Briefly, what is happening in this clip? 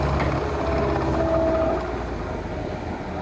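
Cat 299C compact track loader running on its diesel engine while it turns slowly on gravel. It starts as a steady low hum.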